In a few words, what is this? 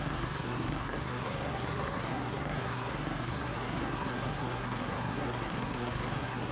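lawn mower engine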